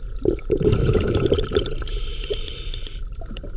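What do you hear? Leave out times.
Scuba diver breathing through a regulator underwater.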